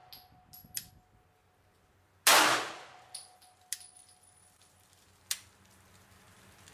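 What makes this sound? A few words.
pistol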